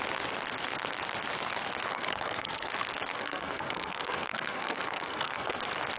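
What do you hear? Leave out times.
Light rain pattering on an open umbrella held just over the microphone: a dense, steady stream of tiny drop ticks.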